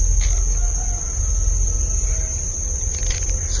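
Steady, high-pitched drone of a tropical forest insect chorus, over a low rumble.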